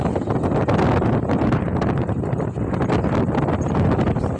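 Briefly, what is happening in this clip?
Wind buffeting and crackling on the microphone over the steady noise of a vehicle in motion, heard from the seat of an open-sided canopied tricycle.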